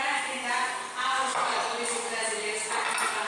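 A metal fork clinking against a plate twice, about one and two and a half seconds in, with a voice underneath.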